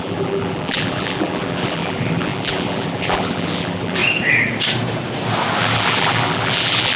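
A few faint clicks, then a cloth duster rubbing across a chalkboard in several back-and-forth strokes, a soft swelling and fading scrub over the last few seconds.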